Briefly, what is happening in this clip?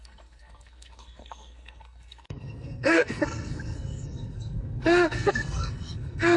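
Puppy lapping milk from a metal bowl: faint, quick wet licking clicks.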